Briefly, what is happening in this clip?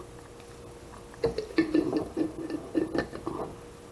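Glass pasta-sauce jar and its metal lid being handled on a stone countertop.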